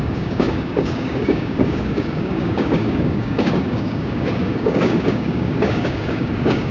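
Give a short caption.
Train running on the track: wheels clattering over rail joints in an uneven run of sharp clicks, over a steady rumble.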